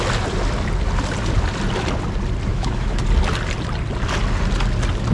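Wind and water slapping against a small fishing boat at sea, with short splashes every second or so over a steady low hum.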